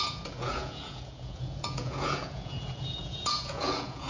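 A metal spoon stirs mutton and onions in a pressure cooker, scraping and knocking against the pot's metal side. There is a sharp stroke just after the start and a cluster of strokes about three and a half seconds in.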